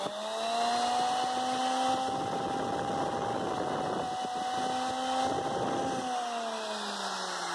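Towa electric groove cutter's motor (1100 W, 8500 rpm) running free with its whine rising as it spins up, holding steady, then falling as it winds down after the switch is released near the end.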